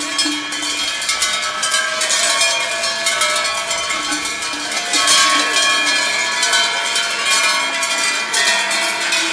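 A marching group of bell-ringers shaking large hand-held cowbells, many bells ringing together in a dense, steady clanging.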